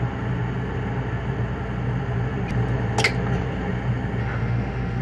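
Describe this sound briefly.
A steady kitchen hum with a low electrical buzz.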